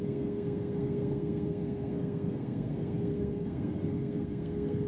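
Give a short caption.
Cabin noise inside an Airbus A320-232 airliner on its approach: a steady rush of airflow with the hum of its IAE V2500 turbofan engines, whose tone rises slowly and slightly in pitch.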